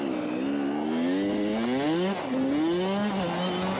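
2018 Kawasaki KX100 two-stroke single-cylinder dirt bike engine accelerating hard. Its pitch climbs, drops sharply about two seconds in, climbs again, then holds steady.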